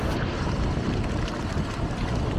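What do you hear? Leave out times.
Steady wind rumbling on the microphone, with surf washing on the beach behind it.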